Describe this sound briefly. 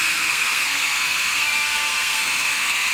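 Handheld rotary tool spinning a small wheel against a brass lighter sleeve.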